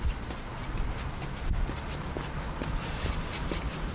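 Footsteps of a person walking, picked up close by a hand-held camera, with one sharper knock about one and three-quarter seconds in.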